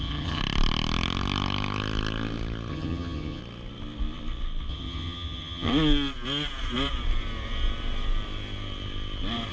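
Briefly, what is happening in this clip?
Dirt bike engine running under way, revving up and dropping back several times as the rider works the throttle and gears.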